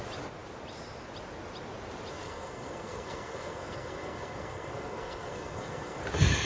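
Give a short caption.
A soft noise bed slowly swelling, with faint regular high ticks.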